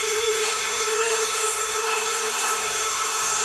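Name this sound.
router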